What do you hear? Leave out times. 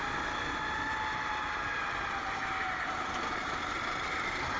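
Kart engine running at racing speed.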